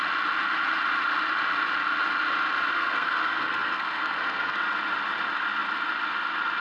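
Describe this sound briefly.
A vehicle's engine running steadily under way, with a steady whine and road and wind noise, picked up by a camera mounted on the vehicle.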